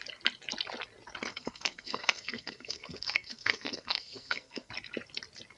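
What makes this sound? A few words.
chewing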